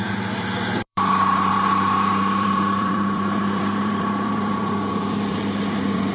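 Heavy military diesel engines running steadily, a loud even drone with a fainter higher whine and no change in pitch. The sound drops out for an instant about a second in.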